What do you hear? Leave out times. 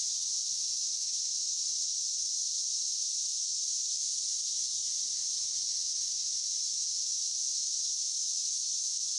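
Cicadas singing in chorus: a loud, steady, high-pitched buzz that holds unbroken throughout. This is the males' mating call.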